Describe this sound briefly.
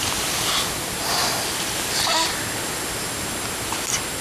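Soft breathy puffs and small mouth sounds close to the microphone.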